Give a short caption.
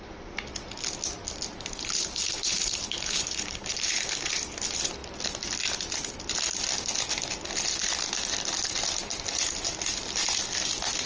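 Foil candy wrapper crinkling in gloved hands as it is handled and pulled open.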